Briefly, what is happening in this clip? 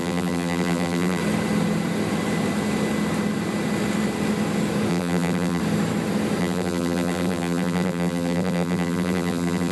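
Tour helicopter in flight, heard from inside the cabin: a loud, steady low drone of engine and rotor with a faint high whine and hiss, unchanging throughout.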